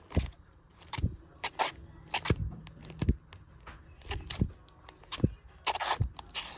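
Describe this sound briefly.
Bagged-and-boarded comic books flipped forward one at a time in a box: a run of about a dozen crinkly plastic swishes and soft taps at an uneven pace.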